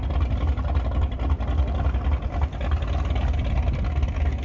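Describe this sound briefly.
Wind buffeting the microphone: a steady, loud low rumble that rises and falls unevenly.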